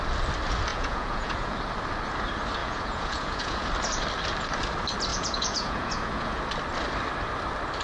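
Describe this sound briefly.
Steady outdoor background rumble and hiss from the feeder's microphone.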